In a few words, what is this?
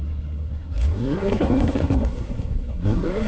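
car exhaust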